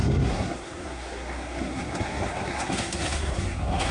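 Backhoe loader's diesel engine running with a low steady hum that stops about half a second in. After that only faint background noise remains, with a few light knocks near the end.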